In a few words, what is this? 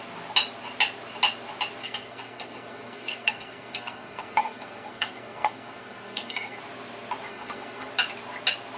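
spoon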